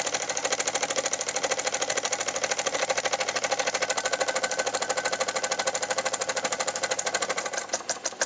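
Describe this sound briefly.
Unrestored Parken toy steam engine running fast, with a rapid, even beat of steam exhaust and mechanical clatter.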